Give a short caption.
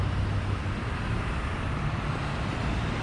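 Street traffic: a steady rumble of cars and other road vehicles running by.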